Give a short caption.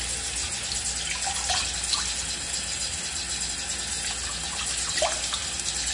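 Bathroom sink tap running steadily while a face is rinsed under it, with scattered short splashes.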